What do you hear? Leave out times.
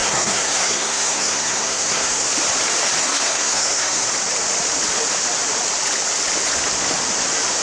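Steady wash of gentle sea waves on a pebble shore.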